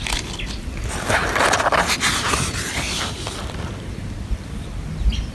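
Paper page of a picture book being turned: a rustle of about two seconds, starting a little over half a second in.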